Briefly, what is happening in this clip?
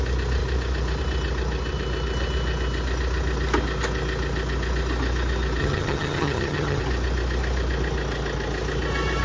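A car's diesel engine idling steadily under the bonnet, with a low even hum.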